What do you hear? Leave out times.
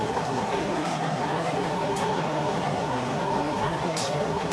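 Sanyo Electric Railway electric train running at steady speed, heard from inside the front car: a constant rumble with a steady whine, and scattered sharp clicks from the wheels.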